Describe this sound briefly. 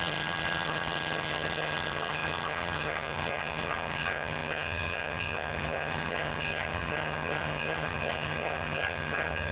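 Iowa Interstate 6988, a Chinese-built QJ 2-10-2 steam locomotive, working a loaded freight train with an even, quick rhythm of exhaust chuffs.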